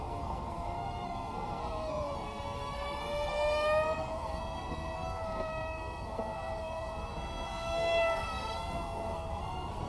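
Electric motor and two-blade Gemfan Hurricane 3018 propeller of an XK A180 F-22 model plane whining in flight, the pitch sliding with the throttle: it drops about two seconds in, then holds fairly steady with a brief dip near the end.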